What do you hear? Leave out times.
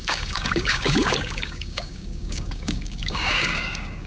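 Clicks and knocks of fishing tackle being handled on a fishing kayak while a small fish is dealt with on the line.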